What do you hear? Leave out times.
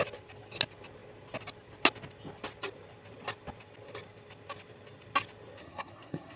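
Steel spoon clinking against a stainless-steel pot and a glass bowl as syrupy amla (Indian gooseberries) are spooned across and stirred: a string of light clicks and taps.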